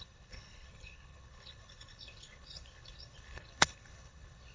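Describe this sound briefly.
A golf club striking the ball on a short pitch from the fairway.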